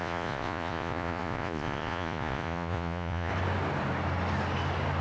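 Vehicle engine running with a steady low hum that grows louder about two seconds in, over a constant background hiss. A light click just before one and a half seconds in.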